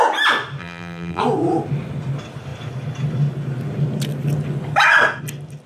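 A dog barking: one loud, short bark about five seconds in and a softer one about one and a half seconds in, over a low steady hum.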